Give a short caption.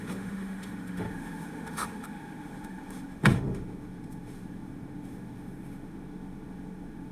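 Steady low hum of a car idling, heard inside the cabin.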